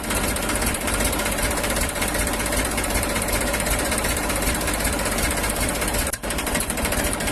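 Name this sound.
motor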